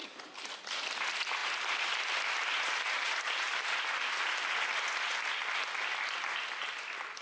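Audience applauding, swelling about half a second in and fading away near the end.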